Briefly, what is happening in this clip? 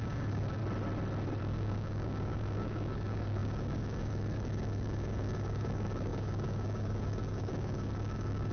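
Helicopter rotor and engine running steadily in flight, heard from inside the cabin: a loud, even low drone with a faint steady high whine over it.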